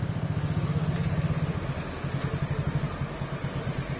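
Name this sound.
engine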